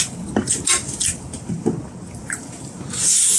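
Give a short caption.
A metal fork clinks and scrapes against a ceramic plate and a steel pan as pieces of fried chicken in sauce are pushed across.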